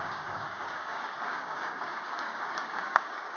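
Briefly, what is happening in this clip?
Audience applauding steadily.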